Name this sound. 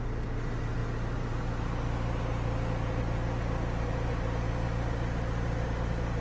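car engine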